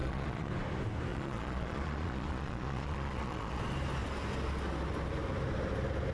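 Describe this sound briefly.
Town street traffic heard from a moving bicycle: motorcycle and car engines running close by, under a steady low rumble of wind on the action camera's microphone.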